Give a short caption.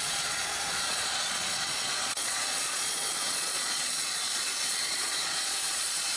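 Dekton handheld circular saw cutting through a wooden tabletop panel along a clamped straightedge.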